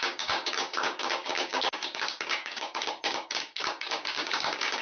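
Applause from many people clapping at once over a video call: a dense, continuous patter of hand claps.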